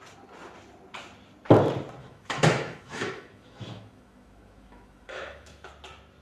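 Kitchenware handled and set down on a wooden table, including a plastic food-processor bowl: a string of knocks and thuds, the loudest two about one and a half and two and a half seconds in, then a few lighter clicks around five and a half seconds in.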